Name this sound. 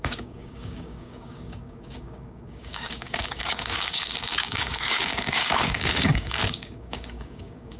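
card pack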